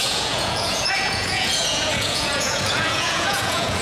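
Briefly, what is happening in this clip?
Live basketball play in a large gym: the ball bouncing on the hardwood court amid scattered thuds, with players and spectators shouting and calling out over a steady crowd din.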